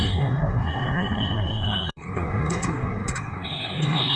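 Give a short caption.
Steady workshop and street background noise, with a few light metallic clicks from a socket wrench as the clutch pressure-plate bolts are tightened.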